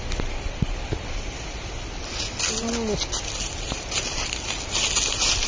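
Goats biting and tearing at a ripe jackfruit on the tree, a run of crisp crunching and ripping sounds from the fruit's spiky rind and flesh that grows louder in the second half. A short low call, rising then falling, sounds at the start and again about three seconds in.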